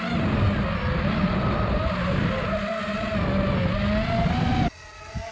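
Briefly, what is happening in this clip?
Eachine X220S racing quadcopter's brushless motors and propellers whining, the pitch rising and falling with the throttle.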